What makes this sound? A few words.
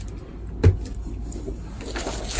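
spray bottle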